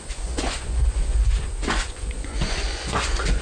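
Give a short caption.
Irregular clicks, knocks and handling noise as a steel threaded rod and a wall clamp are fitted around a metal vent pipe, with a low rumble underneath.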